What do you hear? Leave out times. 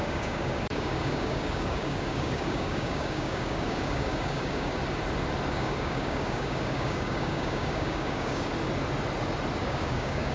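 Steady cabin noise of a jet airliner in flight: an even, unbroken rush of engine and airflow noise heard from inside the passenger cabin.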